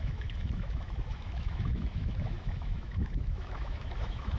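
Wind rumbling and buffeting on the microphone, with water lapping close by.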